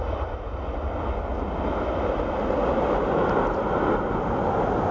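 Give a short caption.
Ryanair Boeing 737-800's two CFM56 turbofan engines at take-off thrust as the jet rolls down the runway, lifts off and climbs away.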